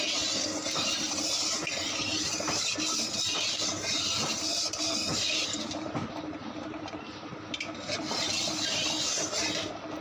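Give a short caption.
A flat steel spatula scraping and stirring around a metal kadai that holds a little hot oil.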